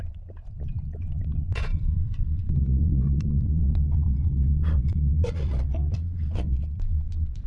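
Steady wind noise on the microphone, with scattered light clicks and clinks of camping gear being handled. The clinks come in a louder cluster about one and a half seconds in and again about five and a half seconds in.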